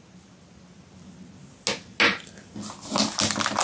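Two light clicks, then a clear plastic bag crinkling as it is handled, starting a little after halfway and growing louder toward the end.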